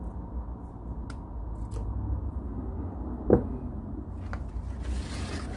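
Small tabletop handling sounds while trimming a satin gift ribbon: a few faint clicks, one sharp knock about three seconds in as the metal scissors are set down on the table, then a brief rustle near the end.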